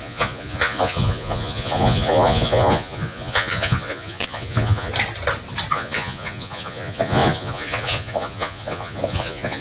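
A dog eating cereal: irregular crunching and clicking from its chewing, with one sharp click about four and a half seconds in.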